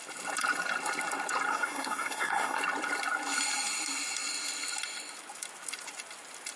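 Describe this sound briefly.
Underwater sound of a scuba diver breathing through a regulator.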